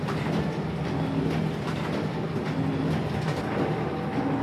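Steady low mechanical rumble with a hum, and scattered light clicks and taps from hands handling the printer's plastic ink tank unit.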